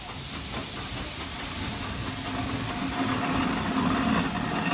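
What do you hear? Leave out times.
Steam traction engines passing close: a steady hiss of steam with a thin high whistle-like tone throughout.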